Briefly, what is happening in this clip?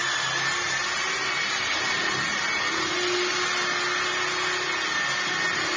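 Electric round-pad sander running steadily against a painted wooden door, sanding it back for repainting.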